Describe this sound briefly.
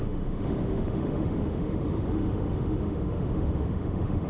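Turbocharged 13B rotary engine of a 1972 Mazda RX2, heard from inside the cabin at full throttle on a quarter-mile drag run.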